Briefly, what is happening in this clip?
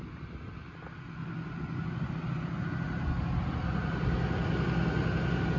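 A Ram 5500's 6.7-litre Cummins inline-six turbo-diesel idling.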